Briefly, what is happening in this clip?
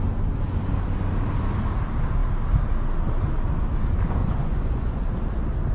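City street traffic.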